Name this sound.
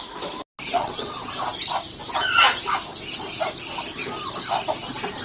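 chickens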